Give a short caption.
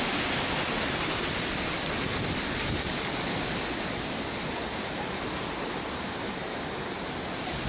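Water pouring through the openings of a river weir.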